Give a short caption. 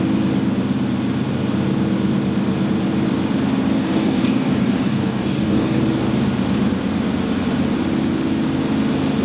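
The four Wright R-3350 eighteen-cylinder radial engines and propellers of a Lockheed L-1049H Super Constellation droning steadily in cruise, heard inside the cabin, with a slow throb in the low drone.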